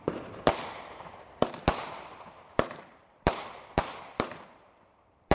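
Aerial firework shells bursting in the sky: about ten sharp bangs at uneven intervals, each trailing off in a fading echo.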